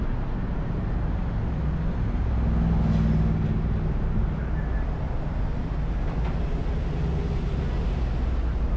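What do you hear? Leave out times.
City street traffic noise: motor vehicles such as cars and buses running and passing.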